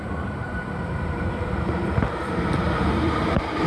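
Sydney Trains Waratah A-set electric train approaching the platform, its hum and rail noise growing steadily louder. Two sharp clicks cut through it, the louder one near the end.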